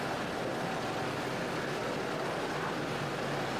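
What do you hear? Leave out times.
Case IH Farmall 115U tractor's diesel engine running steadily as the tractor drives slowly up close with a load on its front loader.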